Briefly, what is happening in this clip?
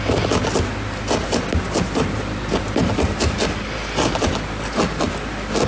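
Large dry-felting needle stabbing again and again into wool wrapped around a wire armature, tamping it firm.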